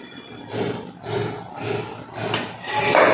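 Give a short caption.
A metal spoon scraping and clinking against a stainless steel plate as powder is heaped onto it.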